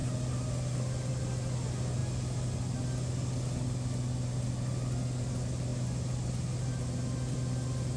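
Light airplane's engine and propeller running steadily in flight: a constant low hum with a steady hiss above it.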